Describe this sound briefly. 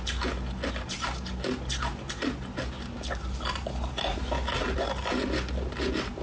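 Close-miked crunching and chewing of hard crushed ice: a long run of crisp cracks.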